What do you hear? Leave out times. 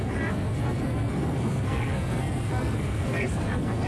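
Steady, loud wind rumble on the microphone at the seashore, with the wash of the sea and faint, scattered far-off voices.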